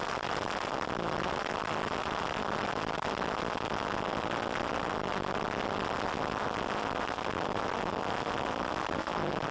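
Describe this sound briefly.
Dirt bike engine running hard and revving up and down, heard from a camera on the bike, under heavy rushing noise.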